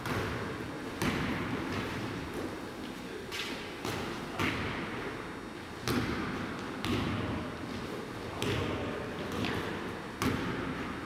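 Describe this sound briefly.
A basketball bouncing on a hardwood gym floor.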